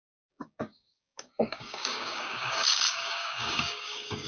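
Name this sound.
desk vacuum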